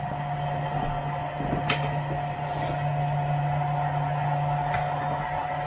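3D printer's stepper motors running as the print head lays down the first-layer calibration pattern, a steady motor whine over the hum of the hotend fan, its low tone stepping up as the move changes right at the start, with a light tick about two seconds in.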